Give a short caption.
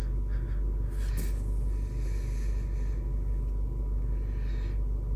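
Steady low hum inside a car's cabin, with a faint thin high tone running above it.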